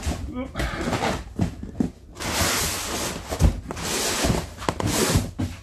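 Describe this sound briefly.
A large cardboard box being slid up off a Styrofoam packing case and lifted away.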